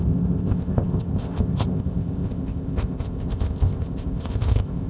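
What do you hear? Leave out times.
Typing on a laptop keyboard: light key clicks in short scattered runs over a low, steady room hum.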